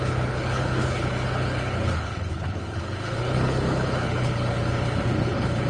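Vehicle engine running steadily on the move, a low drone with road noise over it. The engine note eases for about a second a little over one and a half seconds in, then comes back.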